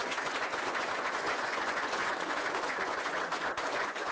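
A group of people applauding: dense, steady clapping.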